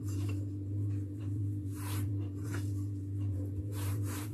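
A hand rubbing and patting two rolled logs of sugared puff-pastry dough to press them together, giving soft brushing sounds, a few around one and a half seconds in and more from about three and a half seconds in, over a steady low hum.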